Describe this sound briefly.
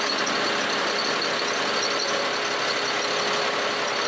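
Ford F-750 bucket truck's engine running steadily with the PTO engaged, driving the Terex Hi-Ranger aerial boom's hydraulics as the boom is lowered toward its stowed position.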